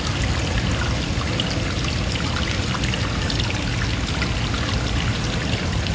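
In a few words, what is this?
running water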